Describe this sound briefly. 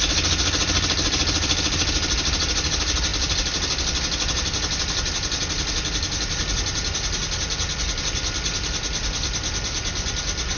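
Small single-cylinder model steam engine running on compressed air: a fast run of exhaust puffs over a hiss of escaping air.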